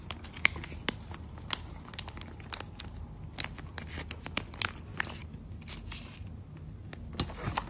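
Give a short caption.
Plastic salad-dressing sachet crinkling and crackling as it is squeezed out over a salad in a plastic takeaway box. It makes a run of small clicks and crackles.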